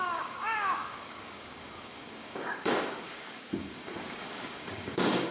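A crow caws twice in quick succession. Later there are a few sharp knocks and clatters, the loudest one near the end.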